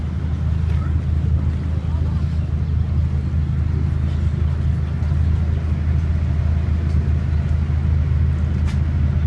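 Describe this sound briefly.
A passenger ship's engine running with a steady low drone as the boat gets under way, heard from the open deck.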